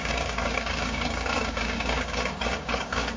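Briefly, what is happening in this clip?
Car engine idling: a steady low rumble with an uneven, ticking edge.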